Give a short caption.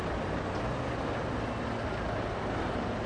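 Lorry horns sounding as trucks drive past.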